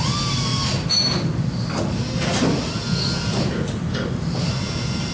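Steady low hum of workshop background, with a few light clicks and taps as the aluminium sheets and a solid rivet are handled.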